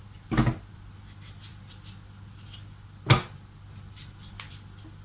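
Knife cutting through a raw potato and striking a plastic cutting board, two sharp knocks nearly three seconds apart, over a faint steady low hum.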